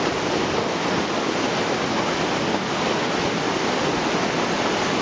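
A fast rocky river rushing through whitewater rapids over boulders: a steady, even rush of water.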